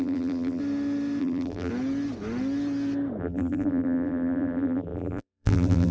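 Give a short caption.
Snowmobile engine running at high revs in a steady tone.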